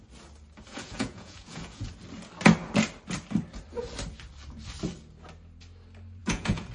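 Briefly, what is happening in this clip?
Broken concrete rubble being scooped and scraped up off a wooden subfloor and dropped into a bucket: irregular clattering knocks of concrete chunks and scraping, with no steady machine running.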